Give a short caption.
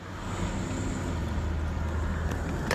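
Car cabin noise while driving.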